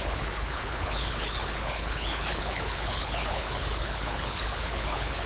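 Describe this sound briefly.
A steady, even hiss with small birds chirping over it in quick runs of high chirps.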